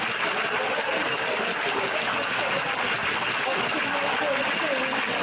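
Ice rattling in a metal cocktail shaker shaken vigorously, a fast, continuous rattle.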